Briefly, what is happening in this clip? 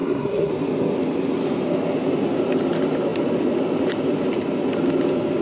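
Steady rumble of a moving passenger train, heard from inside the carriage, with scattered light clicks and ticks.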